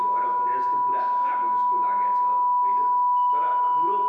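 A man speaking Nepali into a microphone, with a loud, steady, high beep-like tone at one pitch running unbroken under his voice.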